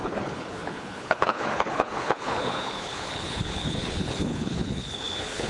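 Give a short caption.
Ground fireworks fountain spraying sparks with a steady hiss.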